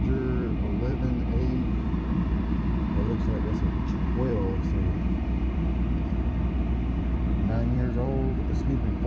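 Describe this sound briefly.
Steady low mechanical hum from the running Carrier gas pack.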